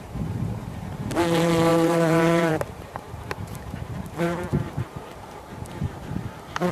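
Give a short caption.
Yellowjacket wasps buzzing in flight close to the microphone.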